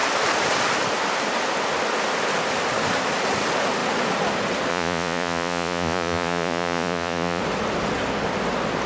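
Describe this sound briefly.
Breaking ocean surf and strong wind: a steady loud rush of noise.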